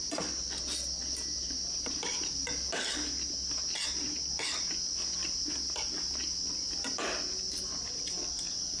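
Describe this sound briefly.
Spoons and forks clinking and scraping against ceramic bowls, a dozen or so sharp clinks, over a steady high chirring of crickets.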